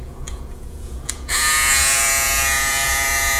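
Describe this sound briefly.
BaByliss Pro FoilFX cordless foil shaver's motor buzzing with a steady, even hum.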